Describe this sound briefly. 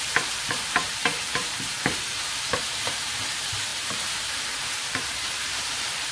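Diced tomatoes, mushrooms and vegetables frying in oil in a nonstick pan with a steady sizzle, the water from the fresh tomatoes cooking off.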